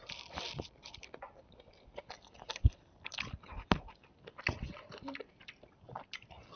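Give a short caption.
Close-miked eating: crunching, chewing and biting through mouthfuls of fried rice and curry eaten by hand.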